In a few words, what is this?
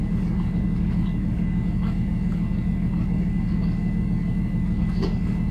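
chewing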